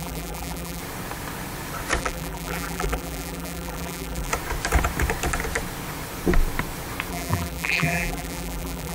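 Typing on a computer keyboard: scattered key clicks starting about two seconds in, ending with one louder click about six seconds in.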